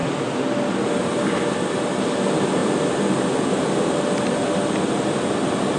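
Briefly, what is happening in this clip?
Electric dryer blowers on a Karcher Opti Wash 8000 car-wash gantry running, heard from inside the car.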